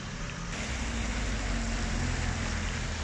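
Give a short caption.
Slow traffic on a wet street in the rain: a steady hiss of rain and tyres on wet asphalt over the low rumble of car engines.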